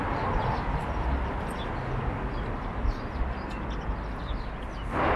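Outdoor city ambience: a steady low rumble of traffic with faint bird chirps over it. A louder rush of noise comes in near the end.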